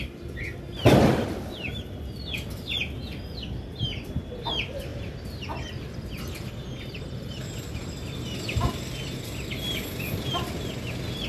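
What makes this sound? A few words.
birds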